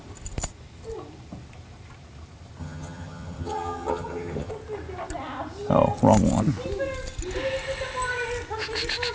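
Metal clicks and clunks of an aluminum ball mount being fitted into an SUV's receiver hitch, with keys jangling over the last couple of seconds. From about three and a half seconds in, a child's high voice rises and falls.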